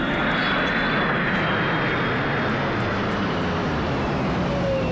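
An aircraft's engines running loud and steady as it flies past. Near the end, a tone in the engine noise slides down in pitch.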